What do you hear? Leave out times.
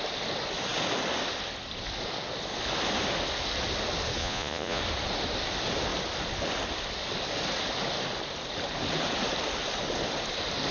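Small freshwater bay waves rolling in and washing on the shore.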